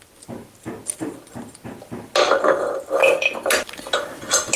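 Small clicks and rattles of plastic ceiling-fan parts and wire connectors being handled and fitted together by hand. It is faint at first and gets busier from about two seconds in.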